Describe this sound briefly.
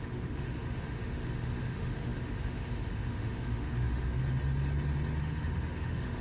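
A steady low engine rumble, as of an idling engine.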